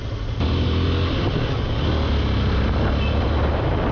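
Motorcycle engine running while riding, with wind and road noise. The sound gets suddenly louder about half a second in and then holds steady.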